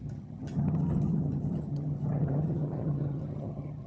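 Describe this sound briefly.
Thunder from a thunderstorm with heavy lightning.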